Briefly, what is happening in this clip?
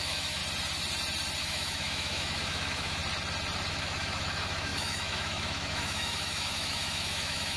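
Band sawmill running steadily, its band blade ripping boards of sengon wood, over a constant low machine hum.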